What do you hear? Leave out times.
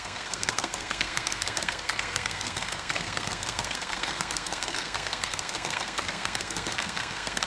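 HO-scale model train running on KATO Unitrack.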